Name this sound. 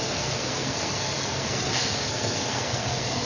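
bus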